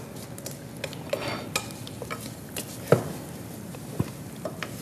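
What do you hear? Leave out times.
Metal spoons stirring and knocking against steel cooking pots on a stove, with scattered sharp clinks.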